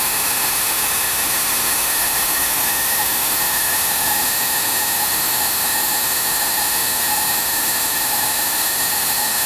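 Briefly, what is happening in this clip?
Large face-milling cutter on a double-column gantry milling machine cutting a metal workpiece: a steady, high-pitched hiss of cutting with a few steady whining tones over it.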